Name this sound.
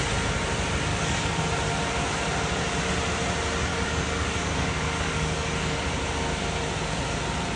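trencher engine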